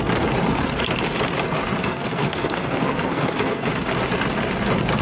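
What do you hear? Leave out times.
Rain pattering steadily on the roof and windows of a car, heard from inside the cabin.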